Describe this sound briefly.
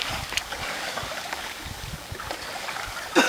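Water sloshing and splashing as a cast net packed with water hyacinth is worked by hand in shallow pond water, with rustling of the plants and net.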